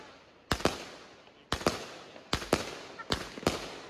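Volt 1-inch 'Final Gold' fireworks cake firing: sharp bangs of tubes launching and shells breaking, roughly two a second and often in close pairs, each one fading away before the next.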